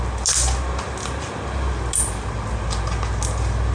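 Clear glue-based water slime pressed and squished by hand on a tabletop, giving two sharp wet pops, about half a second in and about two seconds in, with fainter small crackles and ticks between.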